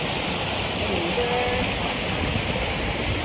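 Shallow stream water running over granite slabs and boulders, a steady rushing.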